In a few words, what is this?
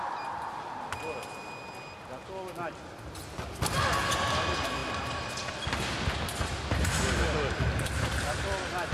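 scoring machine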